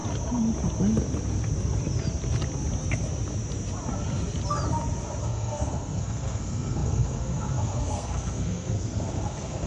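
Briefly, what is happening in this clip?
Insects chirring in a steady high-pitched drone, faint.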